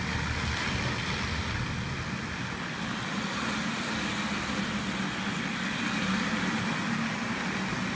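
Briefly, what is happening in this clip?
Contec Omega 450 single-disc floor grinder running steadily, its disc grinding carpet glue and filler off a mastic asphalt floor.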